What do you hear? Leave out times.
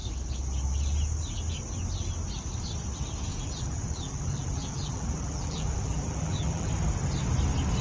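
Outdoor insect chorus, crickets.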